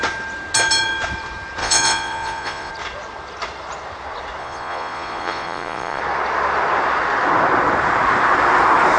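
Level crossing's classic bell striking about once a second, each stroke ringing on, and stopping after about two seconds as the crossing switches off. After it, a rushing noise grows steadily louder toward the end.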